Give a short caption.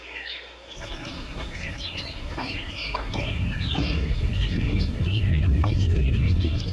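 Many small birds singing and chirping, a dense chorus of short high calls and trills.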